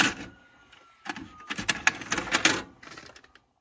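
Mechanical clicking and clacking from a Panasonic VHS VCR, with a faint thin whine: a couple of clicks at the start, a short pause, then a dense run of clacks for about a second and a half that dies away before the end.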